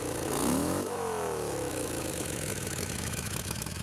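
2011 Harley-Davidson Sportster Iron 883's air-cooled V-twin, with a straight pipe and K&N breather, revved by hand. The revs fall away at the start, climb again to a second peak about a second in, then wind down to idle.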